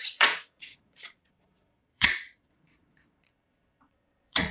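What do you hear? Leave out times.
Bicycle build sounds from cable routing and parts being handled: about ten sharp clicks and snaps with short swishes, separated by silence.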